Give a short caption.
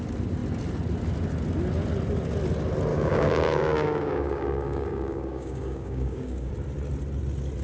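Formation of North American T-6 Texan trainers, their radial piston engines droning together in the air.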